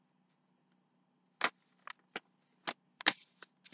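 A sheet of paper being folded and creased by hand: a run of short, sharp crackles and rustles, starting about one and a half seconds in and coming faster near the end.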